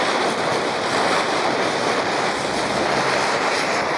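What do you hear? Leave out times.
Diwali ground spinners (chakkar) whirling on the ground, a steady loud hiss and rush of burning sparks, with a thin high whistle running through it.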